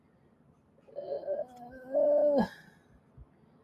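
Silence, then a woman's quiet murmur and a drawn-out hesitant "uh" about two seconds in.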